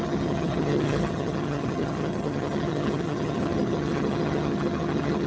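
BERNINA sewing machine running steadily, its needle swinging side to side in a dense zigzag stitch over a wire laid along the edge of a fabric leaf.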